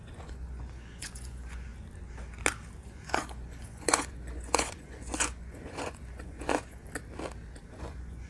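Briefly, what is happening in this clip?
Close-up biting and crunching of pieces of baked clay, a run of sharp crisp cracks with chewing between.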